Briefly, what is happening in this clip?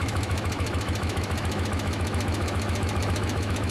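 Single-cylinder two-stroke semi-diesel tractor engines running on the road, each firing stroke a distinct knock in a rapid, even beat.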